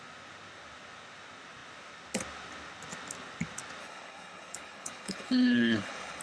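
Computer keyboard keys clicking as code is typed: a few scattered keystrokes, the first and sharpest about two and a half seconds in. About five and a half seconds in there is a short hummed voice sound.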